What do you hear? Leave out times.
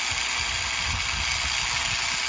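Handheld percussive rock drill hammering its bit into rock.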